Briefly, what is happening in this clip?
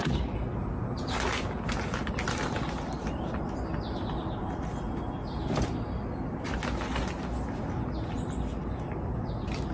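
Outdoor ambience with faint bird chirps under hands working in a plastic planter: gloved rustling and scraping.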